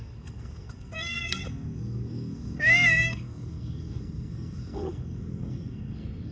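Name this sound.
cat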